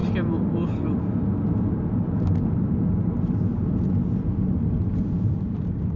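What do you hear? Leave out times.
In-cabin road noise of a car driving on a motorway.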